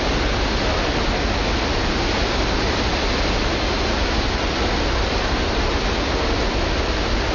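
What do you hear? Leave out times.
Steady, loud rush of wind and choppy sea, heard on the open deck of a ferry under way, with a deep rumble underneath.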